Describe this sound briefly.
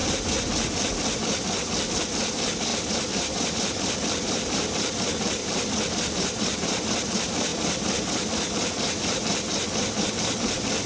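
1902 Toledo steam carriage's two-cylinder steam engine running steadily with its cylinder petcocks open, each stroke blowing steam out in a rapid, even chuff and hiss.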